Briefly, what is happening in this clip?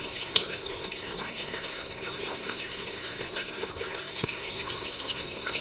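Steady water trickling and dripping sound of an aquarium video playing through a laptop's speakers. A couple of sharp taps cut through it.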